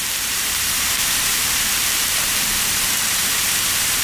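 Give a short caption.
A dish of cheese-topped home fries sizzling fresh from the broiler.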